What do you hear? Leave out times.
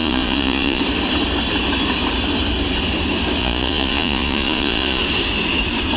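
Freight train led by a BNSF GE diesel locomotive sounding its multi-note air horn at a grade crossing.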